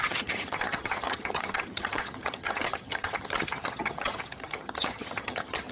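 Scattered, uneven applause from a handful of people, with leather-gloved hands clapping among them.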